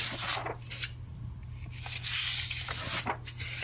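Loose sheets of printer paper being turned over and shuffled by hand, in a few soft rustling swishes, the loudest about two seconds in.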